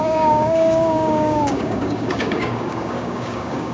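One steady, pitched tone with overtones, like a held hum or call, lasting nearly two seconds and dipping slightly in pitch as it ends, followed by a few faint clicks.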